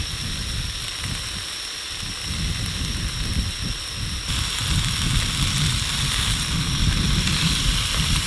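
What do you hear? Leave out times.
Beef sizzling on the hot grill plate of an electric multi-cooker.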